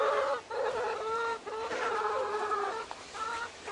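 Chickens calling: a run of four or five drawn-out, pitched calls, one after another with short gaps.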